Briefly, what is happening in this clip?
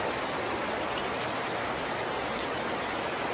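Floodwater rushing through a street.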